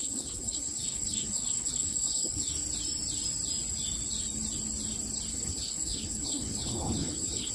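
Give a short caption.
Insects chirping in vegetation.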